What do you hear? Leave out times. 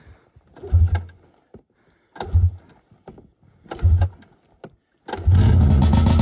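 Snowmobile engine being started: three short turnover attempts.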